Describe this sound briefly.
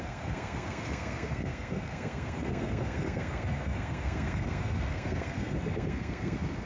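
Wind buffeting the microphone in loud gusts.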